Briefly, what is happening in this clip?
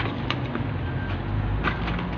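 Scattered sharp clicks and knocks of hand work on a washing machine motor being rewound, with a few faint taps between them.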